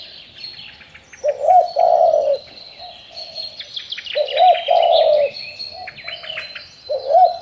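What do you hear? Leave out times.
Small birds chirping and twittering.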